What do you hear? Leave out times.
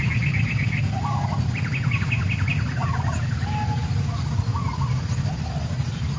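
Wild birds calling.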